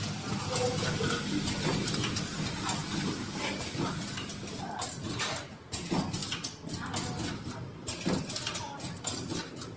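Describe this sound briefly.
Closed-end plastic zipper slider mounting machine running.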